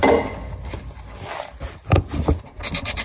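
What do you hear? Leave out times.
Wrench work on a rusted bolt under the car: a few sharp knocks and scraping.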